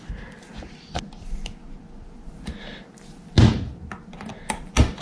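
Small clicks and taps of a split pin being worked through a castle nut on a sway bar link and needle-nose pliers gripping it. Two sharper knocks stand out, one a little past halfway and one near the end.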